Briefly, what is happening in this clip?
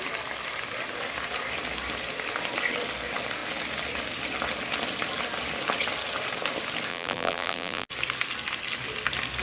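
Chicken drumsticks and pieces frying in oil in a pot: a steady crackling sizzle.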